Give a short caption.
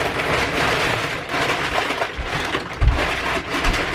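Plastic bags of frozen food rustling and crinkling as they are handled and packed into a refrigerator's freezer drawer, with a few brief voice sounds.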